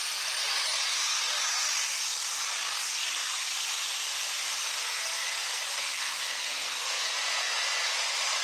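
Super stock diesel 4x4 pickup engine at full throttle pulling a sled: a loud, steady, high-pitched rushing din that holds level without letting up.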